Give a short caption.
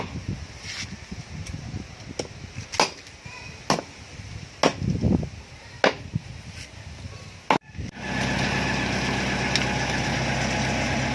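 Blade chopping raw meat on a cutting board on the ground.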